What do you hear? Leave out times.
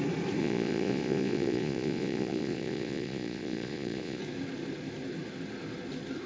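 A steady low mechanical hum that slowly fades.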